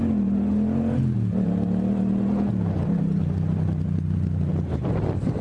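Motorcycle engine running close to the mic, its pitch rising and dropping with throttle and gear changes, then settling to a steady lower note about two and a half seconds in.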